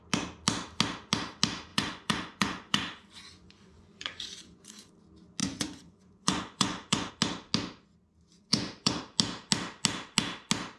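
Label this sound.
hammer on anvil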